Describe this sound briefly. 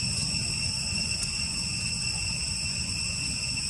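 Steady, high-pitched insect drone over a low rumble, unchanging throughout.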